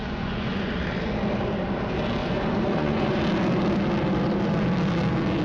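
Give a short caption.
F-16 fighter jet flying overhead.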